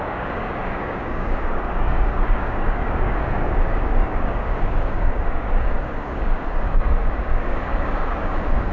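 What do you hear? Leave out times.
Boeing 757 freighter's jet engines running, with a steady high whine over a broad roar.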